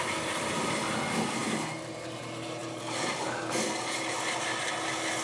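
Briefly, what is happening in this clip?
Bandsaw running and cutting through wood.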